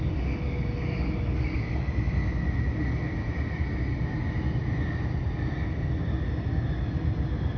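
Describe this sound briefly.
Light-rail tram running, heard from inside the passenger cabin.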